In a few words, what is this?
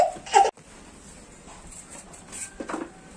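baby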